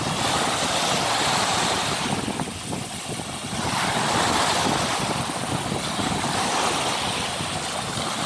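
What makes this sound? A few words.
surf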